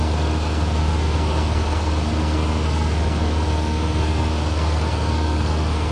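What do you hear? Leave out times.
Cessna light aircraft's engine running steadily: a loud, even drone with a strong low hum that does not change.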